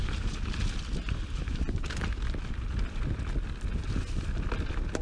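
Mountain bike riding fast over a dirt singletrack: wind rushing on the microphone over the rattle and clatter of the bike, with many short knocks as it runs over roots and bumps.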